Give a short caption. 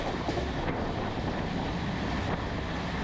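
Passenger coach of the Aravali Express running at speed on the track: a steady low rumble of wheels on rails, with occasional clicks over the rail joints.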